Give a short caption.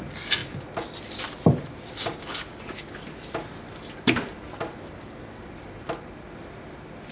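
Hands peeling the tough skin off thread-sail filefish (kawahagi) fillets on a wooden cutting board: scattered small tearing, rubbing and tapping sounds at irregular intervals.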